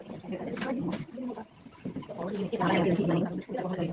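Indistinct talking, a woman's voice speaking in short phrases, loudest about three seconds in.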